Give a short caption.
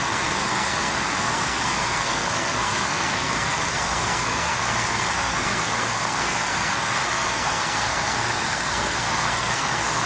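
Steady, even rush of water splashing along a pond's shoreline.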